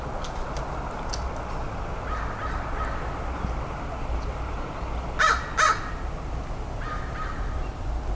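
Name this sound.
bird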